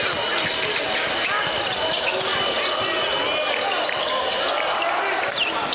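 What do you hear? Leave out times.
Basketball game sound on a hardwood court: a steady hubbub of many voices from players and spectators, a basketball bouncing, and sneakers squeaking in high, drawn-out squeals several times.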